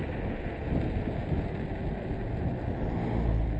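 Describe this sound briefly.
Wind rushing over a handlebar-mounted action camera's microphone, with tyre noise on asphalt, during a fast downhill bicycle ride.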